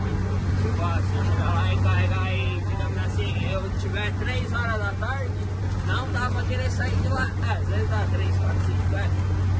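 A man talking in Portuguese over the steady low drone of a truck's engine, heard inside the cab.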